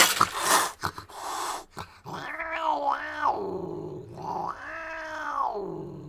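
A cat hissing in a few harsh bursts, then yowling twice: first a wavering call that rises and falls twice, then one longer rising-and-falling wail that fades away.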